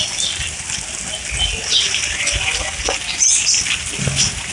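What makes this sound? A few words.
leaves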